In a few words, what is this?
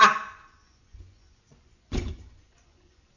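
laughter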